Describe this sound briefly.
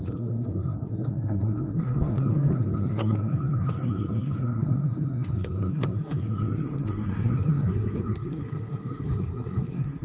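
Car road noise heard from inside the cabin while driving: a steady low rumble with a faint steady whine, and a few light clicks scattered through it.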